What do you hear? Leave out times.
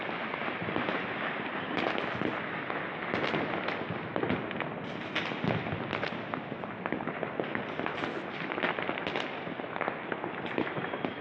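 Many firecrackers and aerial fireworks going off at once across a wide area.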